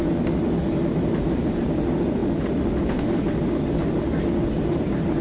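Steady low rumble in the cabin of a Boeing 737-700 as it taxis, from its CFM56 engines at taxi power and the rolling landing gear.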